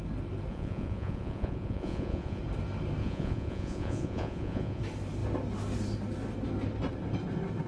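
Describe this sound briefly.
Inside an ex-London Underground tube carriage running along the line: steady running drone with wheels clicking and rattling over the rail joints.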